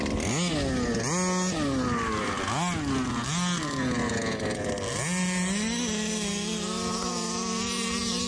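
Small two-stroke engines of 1/5-scale gas RC cars revving: four short throttle blips, each rising and falling in pitch. Then, about five seconds in, a long run at high, steady revs as the truck drives off.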